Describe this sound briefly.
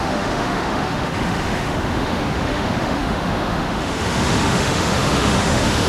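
Canal water rushing through the open gates of a cross regulator, a steady loud roar of churning white water.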